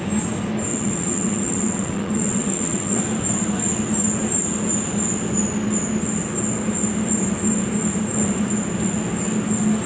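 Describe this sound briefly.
Steady outdoor traffic noise, a continuous hum of passing vehicles.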